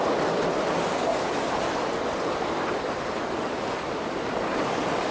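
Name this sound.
waves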